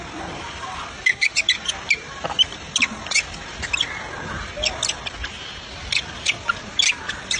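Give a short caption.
A scattered, irregular series of short, high-pitched animal chirps and squeaks, several bunched together at times, with a couple of lower short calls among them.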